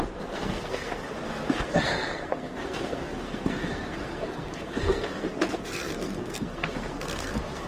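Wind buffeting the microphone over sea water lapping among concrete tetrapods, with a few brief faint rustles and knocks.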